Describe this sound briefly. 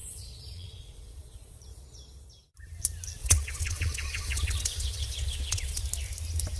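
Birds chirping.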